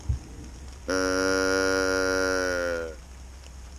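Two soft knocks, then a hand-held deer call sounded once: a single drawn-out call about two seconds long, held on one pitch and dipping slightly as it fades out.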